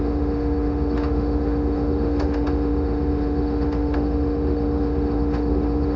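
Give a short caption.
A steady machine hum with a constant two-note drone runs throughout. Over it come scattered faint clicks and ticks of a wrench working the 5/8 fuel line fitting on a Holley 4150 carburetor.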